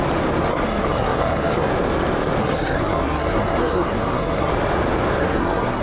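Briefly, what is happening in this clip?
Honda scooter riding at road speed: steady wind and road noise on the handlebar-mounted microphone over the engine.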